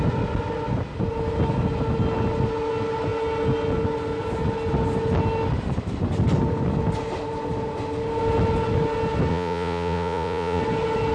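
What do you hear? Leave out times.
Train horn sounding in long, nearly continuous blasts with short breaks, over the rumble and clatter of the coaches' wheels on the rails, heard from the open door of a coach of an express running through a station without stopping.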